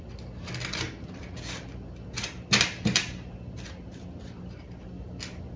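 Soft strokes of a paintbrush on a parrot carving, with two sharp clicks close together about two and a half seconds in, over a faint steady hum.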